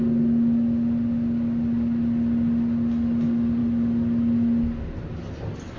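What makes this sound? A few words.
elevator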